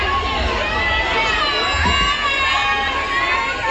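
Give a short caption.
A crowd of partygoers shouting and cheering, with many voices overlapping continuously.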